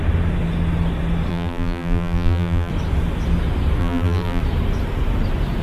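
Steady low rumble of motor traffic with the hum of an engine, which fades out a little after halfway.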